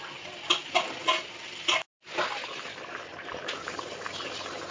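A metal spoon knocking and scraping against a metal pot while stirring a thick egg gravy, a few sharp clinks in the first two seconds. After a brief break, the gravy simmering and bubbling with a steady hiss.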